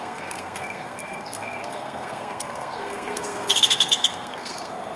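A bird gives one short, rapid chattering call about three and a half seconds in: a quick run of high-pitched pulses, the loudest thing here. Faint short bird notes and a steady outdoor hiss lie beneath it.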